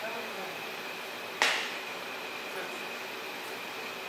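Steady hum of hall ventilation with a faint constant high tone, and a single sharp click about one and a half seconds in.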